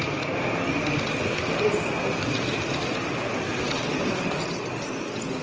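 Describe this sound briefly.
Model train coaches rolling past close by on their track, a steady running noise.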